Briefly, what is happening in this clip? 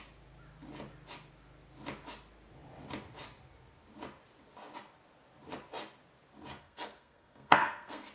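Kitchen knife slicing a cucumber on a cutting board.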